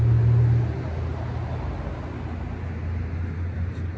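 A motor vehicle's engine running with a low, steady hum, loudest for about the first second and then dropping a little.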